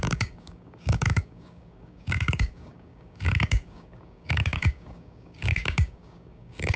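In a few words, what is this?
carving knife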